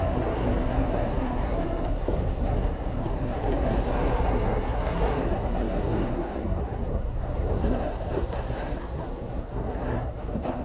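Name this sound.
skiing wind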